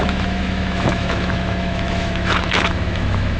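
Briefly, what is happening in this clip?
Steady low hum of an idling car engine, with a few footsteps crunching on gravel over it.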